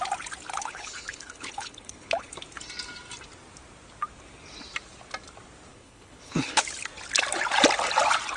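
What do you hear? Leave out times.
Water is sloshed in a wok and poured out into a shallow stream, splashing and trickling in bursts.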